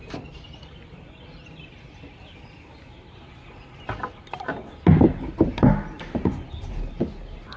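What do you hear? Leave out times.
Handling knocks, clicks and scrapes of PVC pipe fittings being cemented and pushed together on a plastic water tank.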